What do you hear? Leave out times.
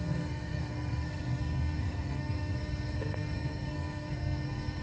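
Low steady electrical hum over quiet room tone.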